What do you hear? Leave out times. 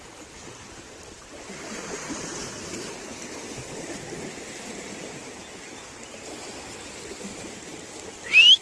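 Small waves lapping gently on a rocky shore, a steady soft wash of water.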